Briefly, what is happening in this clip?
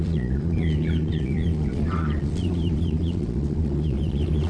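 Chickens clucking, with short chirping bird calls, over a steady low hum.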